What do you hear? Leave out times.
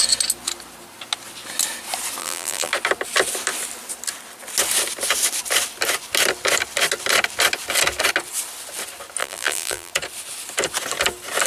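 Small metal socket on a hand driver clicking and rattling as the screws of a plastic dashboard trim panel are undone: many short, irregular clicks and clinks.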